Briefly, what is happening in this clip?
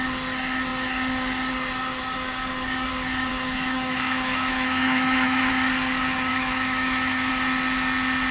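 Handheld electric hot-air gun running steadily, a motor hum with rushing air.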